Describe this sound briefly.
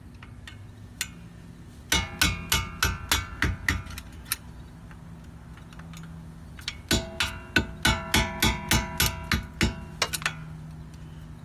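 Hammer tapping a screwdriver to drive out the pad retaining pins of a Mercedes-Benz S550 front brake caliper.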